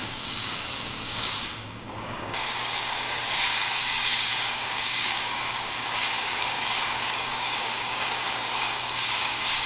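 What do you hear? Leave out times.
Oxy-fuel cutting torch hissing steadily as it cuts through steel plate.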